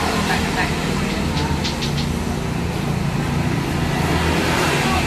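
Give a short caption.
A motorcycle engine running at a steady idle.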